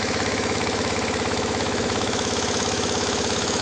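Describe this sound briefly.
The motorboat's engine running steadily, close by.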